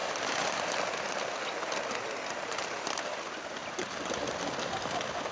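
A flock of chukar partridges flushing and flying off, many wings whirring in a dense patter with sharp single flaps, thinning out toward the end.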